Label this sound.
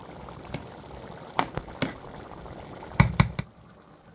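cooking pot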